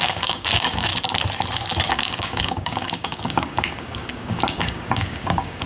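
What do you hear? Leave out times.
A spatula stirs dark chocolate pieces in a glass bowl over a pan of hot water.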